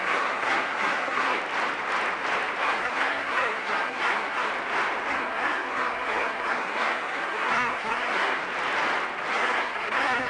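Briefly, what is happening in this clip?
Large concert-hall audience applauding.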